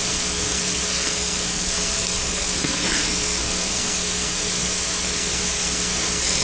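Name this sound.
recording hiss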